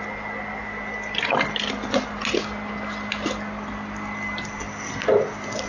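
A person sipping and swallowing water: a few short gulps and mouth clicks, the loudest about one and a half seconds in, and another pair near the end.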